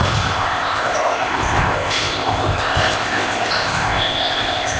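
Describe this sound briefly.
Indoor volleyball gym: volleyballs being bounced and struck on a hard court, with players' voices in the background, echoing in a large hall.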